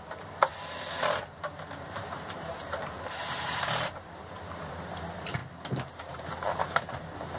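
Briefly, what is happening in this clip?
Corded electric screwdriver motor whirring as it drives the screws in a laptop's bottom panel, its sound rising and falling, with sharp clicks of the bit on the screws.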